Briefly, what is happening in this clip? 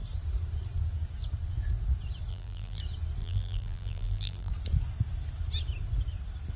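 Wind rumbling on the microphone over a steady high insect drone, with scattered short bird chirps.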